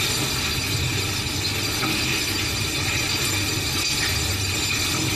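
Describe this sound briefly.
Silicone spatula stirring chicken pieces in a frying pan, with a few faint knocks against the pan, over a steady low rumble.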